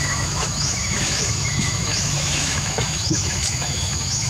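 Steady high-pitched insect drone, with a short rising chirp repeating about every half second over a low rumble; two brief clicks a little past three seconds in.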